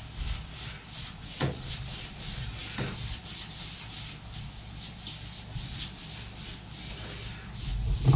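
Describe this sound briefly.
Scattered knocks, clunks and rubbing from someone working in a narrowboat's engine bay, painting the engine bed with a brush.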